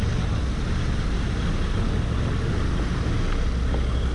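Boat engine running steadily, a low drone.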